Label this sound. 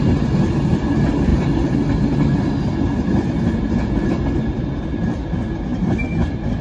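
train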